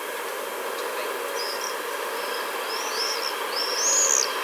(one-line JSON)
{"title": "Tierney Rd, Streatham Hill, London, UK - Swifts over Streatham - Tierney Road", "date": "2019-07-04 21:00:00", "description": "Recorded with a parabolic microphone, swifts flying over Tierney Road, London", "latitude": "51.44", "longitude": "-0.13", "altitude": "53", "timezone": "Europe/London"}